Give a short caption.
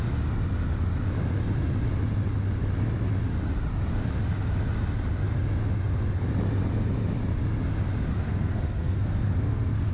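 Motor launch's engine running steadily at cruising speed, a constant low drone, with a rushing noise of wind and water over it.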